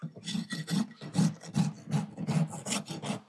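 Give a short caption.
Farrier's hoof rasp filing the wall of a horse's hoof held on a hoof stand, shaping the perimeter of the hoof.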